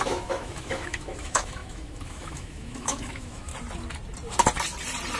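Small fish being washed by hand in a stainless-steel bowl of water: scattered splashes and clinks of the fish and hands against the bowl. About four and a half seconds in, water is poured from a plastic mug into the bowl, a louder rush of water for about a second.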